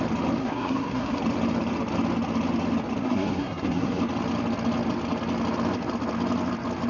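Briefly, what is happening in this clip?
Turbocharged 1972 Chevy Camaro drag car's engine idling steadily on the starting line.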